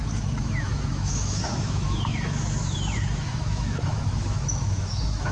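Outdoor ambience: a steady low rumble under about four short, high chirps that each fall in pitch, from a bird or a young monkey, with a thin high-pitched buzz that comes and goes.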